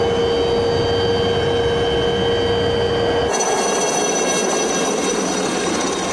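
Light helicopter's turbine engine and rotor running steadily, with a high, steady whine. The sound changes abruptly about three seconds in, at a cut between shots.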